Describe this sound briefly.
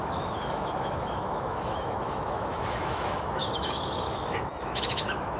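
Several wild birds calling and chirping in short scattered notes over a steady background hiss.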